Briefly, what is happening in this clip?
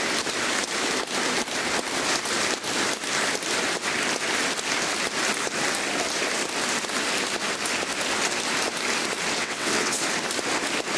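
Audience applauding at length after the final piece, a dense, steady clatter of many hands echoing in a large church.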